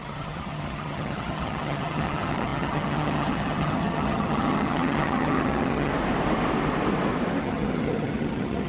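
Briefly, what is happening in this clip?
TEP70BS diesel locomotive and its passenger coaches running in alongside the platform, the noise of engine and wheels on rails swelling as they pass.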